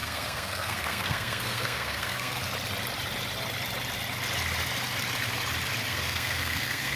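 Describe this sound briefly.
Water from a spring-fed irrigation ditch rushing and splashing down a rocky channel: a steady rush that grows gradually louder.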